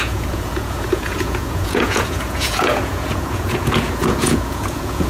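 Near-quiet room with several soft, scattered taps and rubs from handling a cardboard phone box and a plastic iced-drink cup with a straw.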